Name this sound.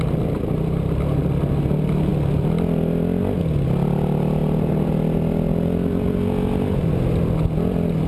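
dirt bike engine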